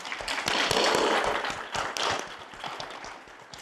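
Audience applauding: a burst of clapping that thins out and fades away over about three seconds.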